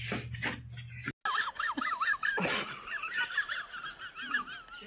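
A loud, noisy rushing sound over a low hum cuts off about one and a half seconds in. Then a dog whines in a high, wavering tone that wobbles quickly up and down and keeps going to the end.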